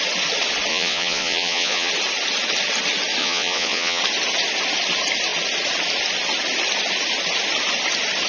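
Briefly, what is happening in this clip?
River water flowing over a shallow, rocky bed: a steady, even rushing noise with no break.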